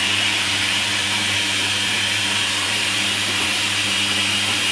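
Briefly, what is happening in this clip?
Hoover Dynamic washing machine tumbling laundry through deep final-rinse water, with steady sloshing and a low motor hum.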